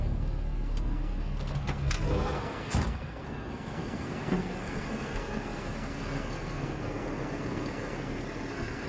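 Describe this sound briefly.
Yard truck (terminal tractor) engine running as it drives across the yard.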